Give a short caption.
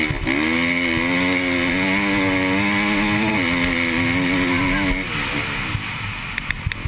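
KTM dirt bike's engine run hard on a sandy trail. The engine note climbs and falls over and over with gear changes and throttle, easing off several times.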